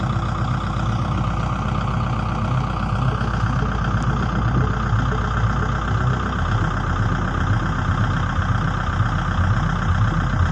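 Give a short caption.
Steady engine noise, a motor running without letup.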